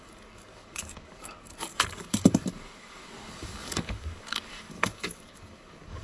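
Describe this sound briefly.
Small metallic jingling and clicking of a crankbait's treble hooks and split rings as the lure is handled and worked free from a smallmouth bass.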